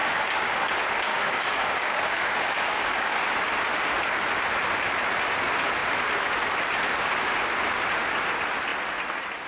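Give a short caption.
A large congregation applauding in a cathedral nave.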